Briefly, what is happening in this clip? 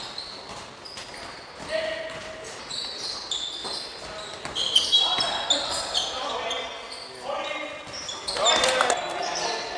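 Basketball game in a large sports hall: a ball bouncing, sneakers squeaking on the wooden court, and players calling out.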